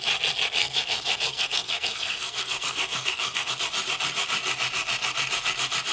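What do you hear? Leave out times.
A small wire brush scrubbing fast back and forth over the corroded copper-alloy crown emblem of a WWI German belt buckle, a rapid, even, scratchy rhythm. Light handling clicks come first.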